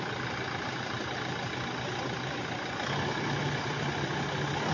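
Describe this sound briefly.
Toyota Hilux Revo turbodiesel engine idling.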